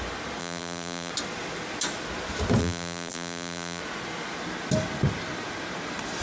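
Scattered light clicks and knocks over a faint steady hiss, with a louder thump about two and a half seconds in and a quick pair of knocks a little after five seconds.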